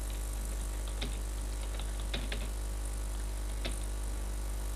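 Computer keyboard being typed on, a handful of separate keystrokes spread out over a few seconds, over a steady low electrical hum.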